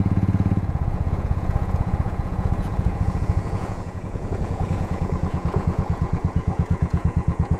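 Royal Enfield Thunderbird 350X single-cylinder engine running under way, with its even pulsing beat. The engine note drops about a second in, then runs on at lower revs with slower, distinct beats that grow louder toward the end.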